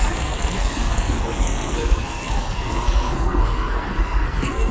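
Traffic on a busy city street: cars passing, heard as a steady rumble and hiss.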